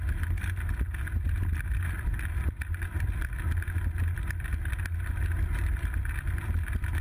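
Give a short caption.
Steady, loud low rumble and wind noise from a seat-post-mounted action camera on a moving bicycle: wind on the microphone and road vibration from the paved path.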